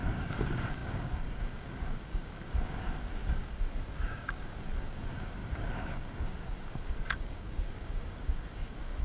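Water slapping against a small boat's hull, with uneven low thuds, and a single sharp click about seven seconds in.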